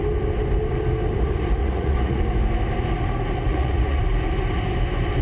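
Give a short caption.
Car engine running at speed on a racetrack.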